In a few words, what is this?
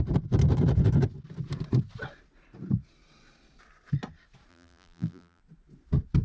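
drywall saw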